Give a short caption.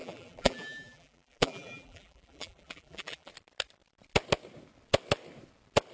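Glock 17 9mm pistol being fired: about two dozen sharp shots, mostly in quick pairs.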